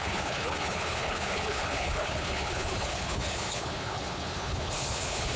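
Water spilling over a small concrete drop in a channel, a steady splashing rush with a little more hiss near the end.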